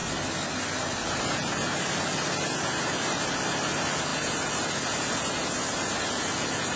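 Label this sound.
car wash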